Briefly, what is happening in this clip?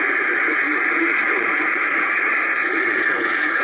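AM radio receiver tuned to 720 kHz, playing a weak long-distance signal: steady loud static and hiss with faint, garbled programme audio underneath.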